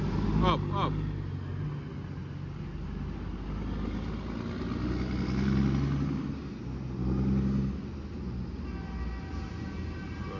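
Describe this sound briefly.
Heavy diesel trucks running as they pass close by, their engine rumble swelling and easing.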